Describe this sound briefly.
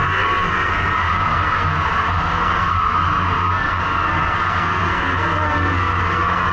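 Snowmobile engine running steadily at speed through deep powder, heard from on board the sled. Its drone holds constant.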